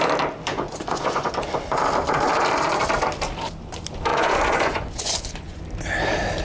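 Anchor chain rattling as it is hauled by hand out of the anchor locker and dropped onto the deck, in three long runs of clattering, lighter near the end.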